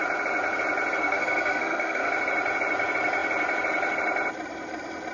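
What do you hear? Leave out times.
Steady high-pitched whine of a 1/16 scale RC King Tiger tank's turret traverse drive as the turret turns.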